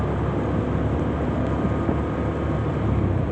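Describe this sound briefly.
Steady rush of riding a motorcycle through city traffic: its engine, tyres on the wet road and wind noise blended into a constant, even roar, with surrounding traffic mixed in.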